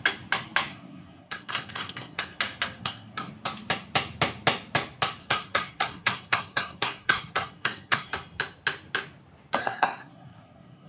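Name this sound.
angle grinder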